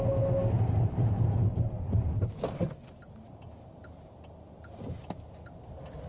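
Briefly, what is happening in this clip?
Cabin noise of a Nio ET7 electric sedan on soft winter tyres: low road and tyre rumble that builds as the car gathers speed.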